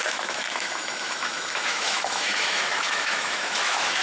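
Pot of light soup simmering on the stove, a steady hiss with scattered small pops, after a brief crinkle of a plastic bag of frozen crushed ginger at the start.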